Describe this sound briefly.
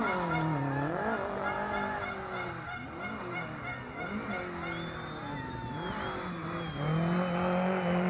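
Rally cars driven hard through a tight asphalt corner, one after another: engines revving up and dropping repeatedly through gear changes and braking, with tyre squeal.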